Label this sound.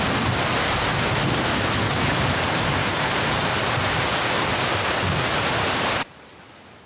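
rain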